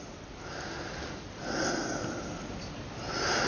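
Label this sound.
breathing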